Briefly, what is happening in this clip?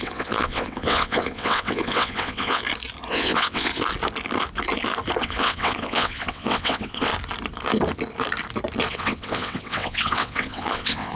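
Close-miked mouth sounds of someone eating: continuous chewing with many short, crisp crunches, the first mouthfuls being stir-fried seaweed stems.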